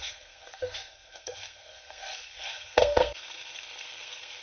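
Sauce-coated pork strips stirred and tossed in a nonstick wok with a silicone spatula: a low steady sizzle with scraping and a few knocks of spatula and pan. The loudest is a double knock about three seconds in.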